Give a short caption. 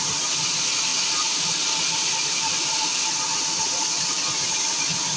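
Large vertical band saw ripping lengthwise through a log: a steady hiss of the blade cutting wood over a constant whine from the running saw.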